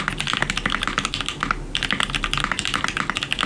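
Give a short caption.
Continuous fast typing on a custom mechanical keyboard: a Project Keyboards Sirius case with a POM plate and 2 mm case foam, lubed and filmed Tealios v2 linear switches, lubed stabilizers and GMK keycaps, keystrokes following one another quickly.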